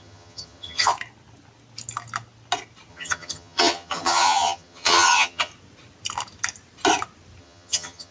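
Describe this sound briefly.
Steel spoon stirring milk tea in a pan: scattered light clinks against the pan.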